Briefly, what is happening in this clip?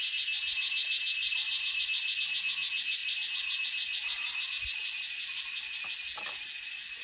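Wildlife calling in nearby vegetation.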